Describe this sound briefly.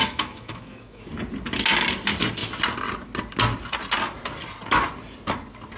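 A thin metal tool clicking and clinking against the sheet-metal case and lid of a Primus PT1 petrol stove while a spare gasket is fitted into the lid. The taps are scattered and irregular.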